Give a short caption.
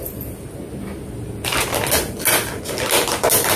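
Jewelry and its packaging handled by hand.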